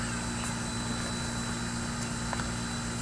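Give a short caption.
Foil pack wrapper crinkling and crackling, with clicks of the cardboard pack and cards being handled as a sealed hockey card pack is opened.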